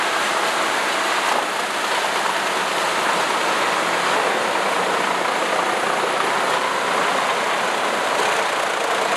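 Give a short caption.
Heizohack truck-mounted wood chipper running under load, chipping logs fed in by its crane and blowing the wood chips out through its discharge spout: a steady, loud rushing noise.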